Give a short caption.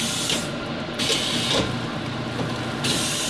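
Shanklin A26A automatic L-bar shrink-wrap sealer running through its packaging cycle.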